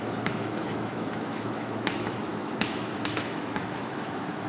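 Chalk writing on a chalkboard: scattered light taps and scratches of the chalk, a few sharp ticks a second or so apart, over a steady hiss of room noise.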